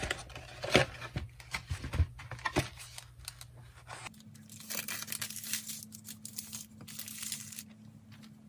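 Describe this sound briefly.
Paper bag and cardboard cake box rustling and crackling as cake slices are unpacked.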